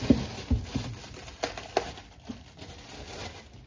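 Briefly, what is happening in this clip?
Kitchen sounds.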